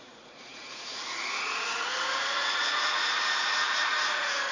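Power sanding on a wood lathe: a motor whine rising in pitch over about a second and a half, then holding steady, from the drill-driven sanding disc and the lathe running in reverse.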